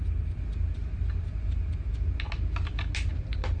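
Scattered light clicks and taps from makeup tools and compacts being handled, more of them near the end, over a low steady hum.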